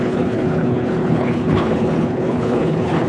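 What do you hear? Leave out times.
Double-stack intermodal container train's well cars rolling past at steady speed: a continuous rumble of steel wheels on rail with a steady ringing tone and occasional sharper clacks.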